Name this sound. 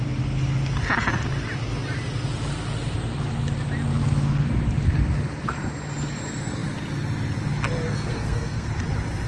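engine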